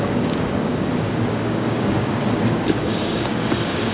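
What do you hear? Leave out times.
City street traffic: a steady bed of road noise.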